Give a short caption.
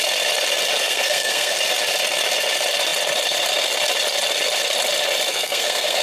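Conductive-painted styrofoam packing pellets bouncing between the aluminium-taped base and aluminium pie-tin lid of a plastic CD spindle cover under a 20–30 kV static charge: a dense, continuous rattle of light taps against plastic and metal, over a steady hum of a few tones.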